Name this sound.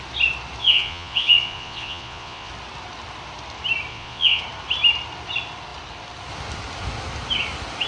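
bird song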